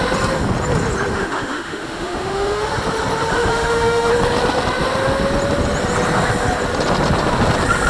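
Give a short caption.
Electric go-kart motor whining, its pitch rising and falling as the kart speeds up and slows through the corners, over a steady rumble of the kart rolling on the concrete track.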